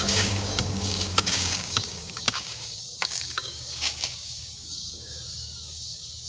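Digging tool chopping and scraping into soil and dry leaf litter: a run of short knocks and scrapes, most of them in the first half, with a few more later and one near the end. A low steady hum fades out about two and a half seconds in.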